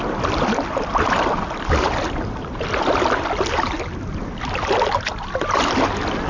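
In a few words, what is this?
water splashing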